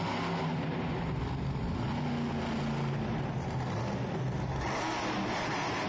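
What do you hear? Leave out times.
Bone Shaker monster truck's engine, loud, revving up and down repeatedly as the truck wheelies and drives hard around the arena floor.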